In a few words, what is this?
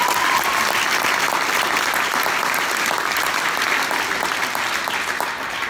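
applause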